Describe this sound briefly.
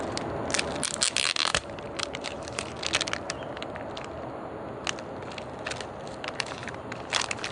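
Crinkling of the plastic wrapper on a pack of fresh ramen noodles as it is handled.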